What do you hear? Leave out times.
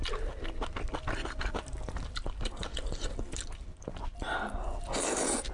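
Close-miked eating of spicy stir-fried noodles: wet chewing and lip-smacking clicks throughout.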